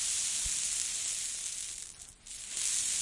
mp sand
Fine sand trickling to the ground
sand, table, pile